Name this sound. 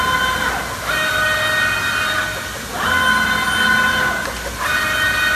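cutting table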